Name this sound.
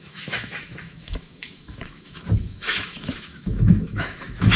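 suspension parts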